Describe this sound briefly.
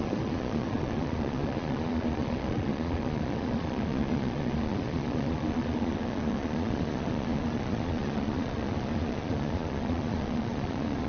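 Muddy floodwater rushing down a concrete street channel, a steady, unbroken roar of fast-moving water with water spilling over the channel walls.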